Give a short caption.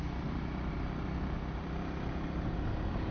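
Motorcycle engine running with wind rushing over the microphone while riding on the back through traffic.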